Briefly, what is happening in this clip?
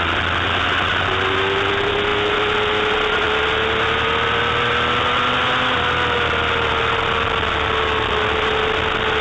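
Honda CBR250RR's 250 cc inline-four engine running at high revs under race throttle, over a steady rush of noise.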